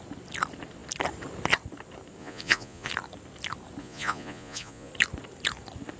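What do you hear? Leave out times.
Close-miked chewing of a soft, syrup-soaked rasgulla.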